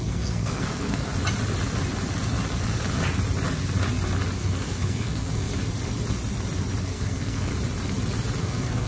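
Water boiling in a metal pan with a block of instant noodles in it, a steady low bubbling, with a few faint light clicks in the first half.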